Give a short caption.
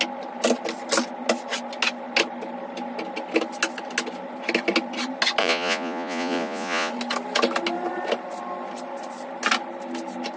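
Repeated clicks, knocks and light clatter of objects being handled and set down on a wooden desk while an adjustable laptop stand is set up and tilted, over a steady low hum.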